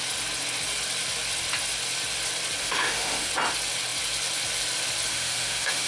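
Chicken pieces sizzling in hot vegetable oil in a pressure cooker pot on high heat, a steady frying hiss. A few sharp knocks on the pot a little after the middle, and one more near the end, as a wooden spoon works the chicken.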